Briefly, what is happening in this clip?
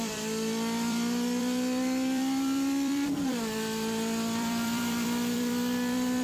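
Honda K20 four-cylinder engine in a Civic EG9 accelerating hard through the gears. The engine note climbs steadily in each gear and drops sharply at four upshifts.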